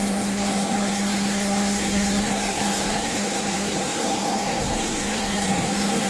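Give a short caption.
Electric paint sprayer running steadily as varnish is sprayed through a hose-fed spray gun: an even motor hum with hiss.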